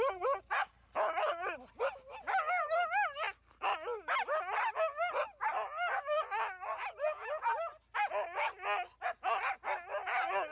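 Three Siberian huskies 'talking' together, in overlapping wavering howls, whines and yips. This is their excited, complaining greeting when the owner comes back home.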